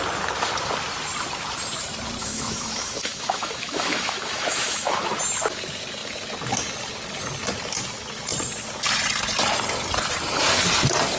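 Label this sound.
draining water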